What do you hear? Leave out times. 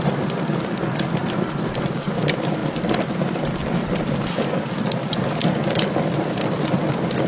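Wood fire burning in a fireplace, crackling faintly: frequent small sharp pops and a few louder snaps over a soft steady rush of the burning logs.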